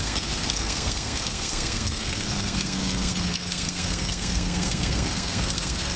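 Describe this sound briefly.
Steady rain falling on grass, tree leaves and wet pavement: an even hiss with a fine patter of drops.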